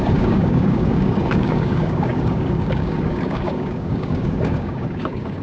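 Harbour water lapping and splashing against hulls and the quay, over a low steady hum, slowly fading.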